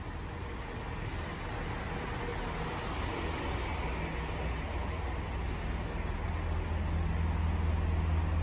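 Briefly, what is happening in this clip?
Chiltern Railways Class 165 diesel multiple unit arriving at the platform, its diesel engines droning low and growing louder as it pulls in and stops.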